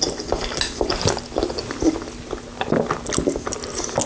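A person chewing a mouthful of rice: a run of irregular short mouth clicks and crackles, busiest about three seconds in.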